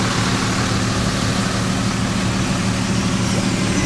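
Steady, even-pitched hum of an idling engine.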